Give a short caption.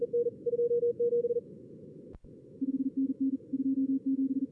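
Simulated contest Morse code from SkookumLogger's practice mode: fast CW tones at several pitches between about 250 and 550 Hz, callers at times overlapping two or three at once, over steady narrow-band receiver hiss.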